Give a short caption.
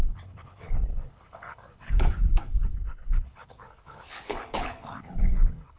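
A dog panting close by, scared of an approaching storm, with scattered loud, irregular low bumps.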